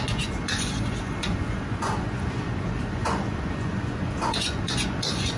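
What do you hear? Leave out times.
A metal ladle clinking and tapping against a ceramic ramen bowl as thick starchy sauce is ladled over the noodles. The sharp clinks are scattered.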